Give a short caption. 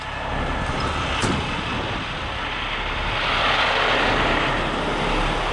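Heavy rotator tow truck's diesel engine idling steadily.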